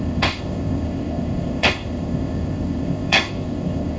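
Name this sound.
metronome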